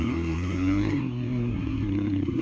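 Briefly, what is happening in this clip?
Pit bike's small engine running under load as the bike rides a stony trail, its revs holding fairly steady, with rattle and scrape from the bike over the rough ground.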